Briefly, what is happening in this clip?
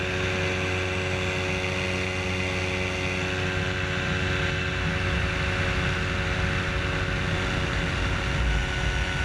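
Engine and propeller of a float-equipped ultralight trike (amphibious motor hang glider) in flight, running steadily at cruise.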